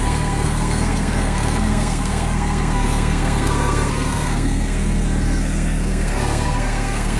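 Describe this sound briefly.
Kubota A211 narrow tractor's three-cylinder diesel engine running steadily as it pulls a cultivator through a field, with a higher whine that drops out and returns several times.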